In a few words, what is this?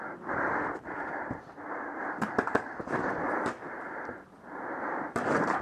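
radio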